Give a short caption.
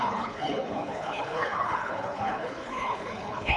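Girls' and women's voices shouting and calling out over one another during play, with a background of spectators' chatter.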